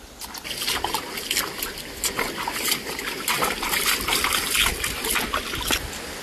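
Footsteps wading through a shallow, stony stream: a run of water splashes and sloshes around the legs, stopping about six seconds in.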